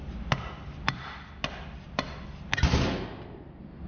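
Rubber mallet strikes on the metal reservoir case of an old power steering pump, about two blows a second, knocking the pump out past its dried-out, stuck O-ring seal. About three seconds in comes a heavier, longer clunk as the pump comes free of the case onto the bench.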